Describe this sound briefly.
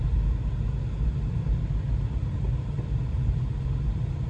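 Steady low rumble of a car heard from inside its cabin, its engine and tyres running on a wet road in slow traffic.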